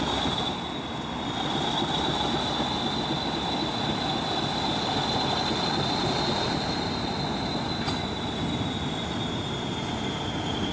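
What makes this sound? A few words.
train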